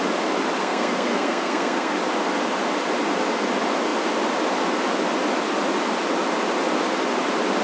Walking Holme Tunnel reply
There was a reply!
Holme, Kirklees, UK